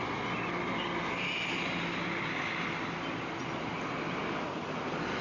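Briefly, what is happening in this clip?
Steady hum of vehicle engines and traffic, with no sharp or sudden sounds.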